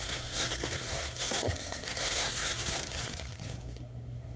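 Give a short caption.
Clear plastic wrapping crinkling as it is pulled and crumpled off an eyepiece.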